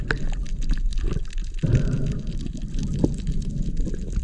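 Underwater sound picked up by an action camera: a muffled rush of water with many sharp clicks and ticks. The low rush grows louder about two seconds in.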